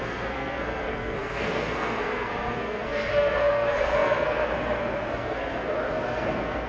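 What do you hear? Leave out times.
Indoor ice rink ambience during a hockey game: a steady rushing drone, with distant shouts and a few faint knocks of sticks and pucks from play at the far end.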